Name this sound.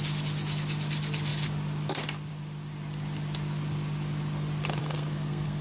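adhesive peeling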